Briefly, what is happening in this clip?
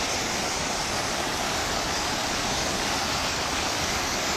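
Steady rush of flowing water from a stream running over rocks.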